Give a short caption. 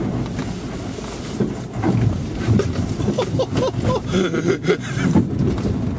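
Off-road 4x4 driving over a rutted, muddy track, heard from the following vehicle. The engine runs under load, with irregular knocks and rattles as the vehicle jolts through the ruts.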